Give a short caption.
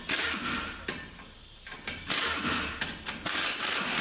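Ratchet wrench working the bell housing bolts off a Nissan RE4R01A automatic transmission.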